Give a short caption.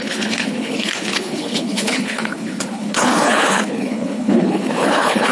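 A few light handling clicks.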